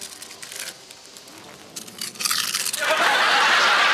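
A crisp packet rustling as the crisps are eaten, with short scratchy crinkles. About three seconds in, a studio audience breaks into loud, sustained laughter.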